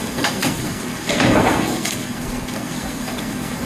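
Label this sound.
door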